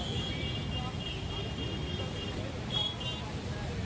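Road traffic noise from slow-moving cars and motorbikes, a steady low rumble, with indistinct people's voices in the background. Two or three short high beeps sound about three seconds in.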